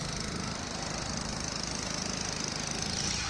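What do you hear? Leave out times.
Go-kart engine running steadily, heard from a camera mounted on the kart, with rattle and rumble from the kart's vibration on the microphone.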